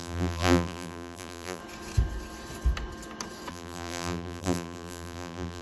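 Hands rustling paper and cardboard and knocking lightly on a plastic egg incubator tray while wedging dividers between duck eggs. There are two dull thumps about one and a half and two and a half seconds in, scattered small clicks, and a faint steady hum underneath.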